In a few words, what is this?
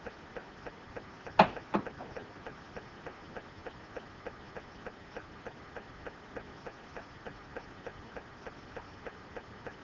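ticking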